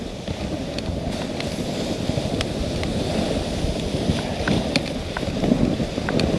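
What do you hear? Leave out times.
Dog sled running along a snow trail: a steady rushing of the runners over the snow, with wind on the microphone and scattered small clicks and knocks from the sled.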